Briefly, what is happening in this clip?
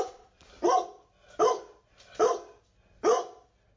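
A black dog barking, about eight single barks.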